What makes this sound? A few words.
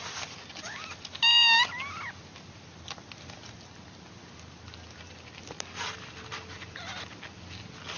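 cat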